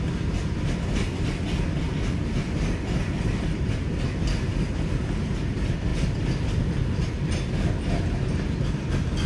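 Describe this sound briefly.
A long train of empty BCNHL covered freight wagons rolling past at speed. Steady loud running noise with a rapid, continuous clickety-clack of wheels over rail joints.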